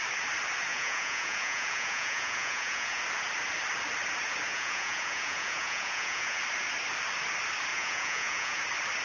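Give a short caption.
ED-200 diesel generator's tank-derived V12 diesel engine running steadily under load, very noisy. Close up it comes through as an unbroken, even hiss-like din with no change in pitch or level.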